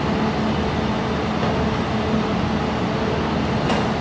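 Steady hum and fan noise of a running laser welding machine and its cooling, with one short click near the end.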